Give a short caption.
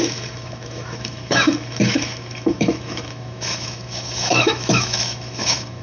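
A girl coughing: several short, sharp coughs in two bouts.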